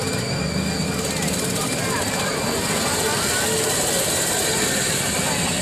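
Slow-moving pickup truck engine running as it passes towing a flatbed trailer, under a steady babble of crowd voices.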